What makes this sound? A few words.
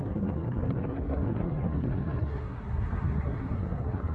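wind noise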